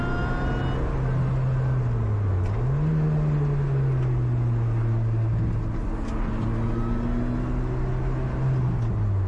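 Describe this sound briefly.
Car engine running at steady revs over a haze of road and wind noise.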